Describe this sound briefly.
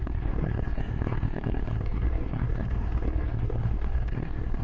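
Eurocopter AS350 BA Écureuil single-turbine helicopter in flight: steady, loud rotor and engine noise with a fast, even beat and a constant high whine.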